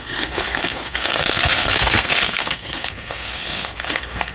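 Plastic packaging crinkling and rustling as items are moved around inside a cardboard shipping carton and a boxed stabilizer handle is pulled out, with a brief steadier scraping near the end.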